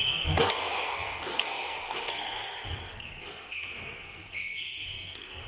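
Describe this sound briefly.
Squash rally: several sharp cracks of the ball struck by racket and hitting the walls, with short high squeaks of court shoes on the floor in between.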